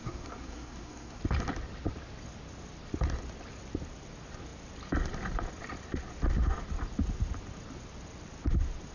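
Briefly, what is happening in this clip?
Paddling an Itiwit x500 inflatable kayak: scattered light knocks and splashes of paddle and water against the hull over a low hiss.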